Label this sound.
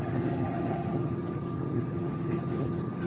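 machine hum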